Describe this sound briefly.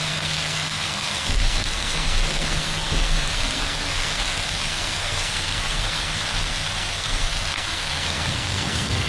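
Steady light rain pattering as a soft, even hiss.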